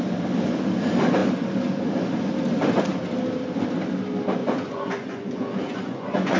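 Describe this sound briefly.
Running sound of a JR Kyushu BEC819 series DENCHA battery-electric train, recorded aboard motor car KuMoHa BEC819-309: a steady rumble.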